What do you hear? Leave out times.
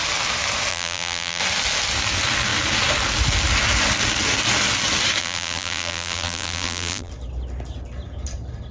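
Vegetables sizzling hard in a hot cast iron skillet over lump charcoal as chipotle peppers in adobo sauce go in and are stirred with a spatula.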